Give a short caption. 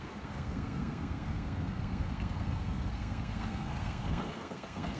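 Heavy diesel earthmoving machinery at work, its engine running steadily.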